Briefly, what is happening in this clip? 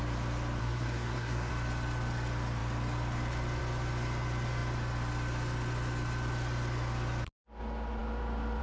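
UTB Universal U650 tractor's four-cylinder diesel engine running steadily under load while pulling a planter, heard from inside the cab.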